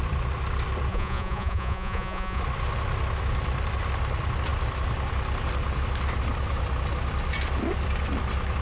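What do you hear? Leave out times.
A 1969 John Deere 820's 2.5-litre three-cylinder diesel engine running steadily under load as the tractor pulls a two-furrow mounted plough through the soil, with a few light knocks.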